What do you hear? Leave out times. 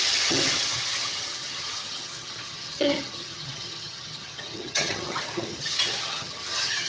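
Water poured into a hot wok of fried taro and spice paste hisses and sizzles.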